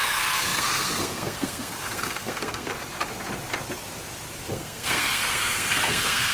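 Alco Type 70 steam locomotive letting off steam with a loud hiss near the driving wheels. The hiss drops away about a second in, leaving a stretch of light clicks and knocks, then comes back loudly about five seconds in.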